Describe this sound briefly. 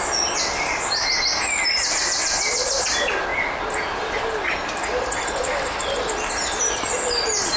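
Goldcrests singing.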